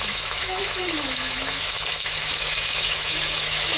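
Pieces of ox cheek beef sizzling in hot oil in a non-stick frying pan: a steady high sizzle, dotted with quick pops and crackles.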